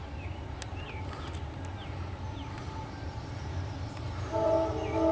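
Steady low rumble of an approaching freight train. About a second before the end, a locomotive's multi-chime horn starts sounding a chord of several notes.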